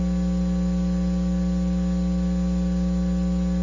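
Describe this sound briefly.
A steady, low electrical hum with its overtones, unchanging throughout, and no other sound above it.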